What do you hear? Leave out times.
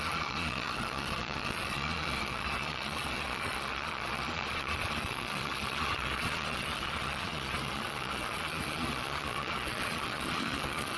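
A vehicle running along the road.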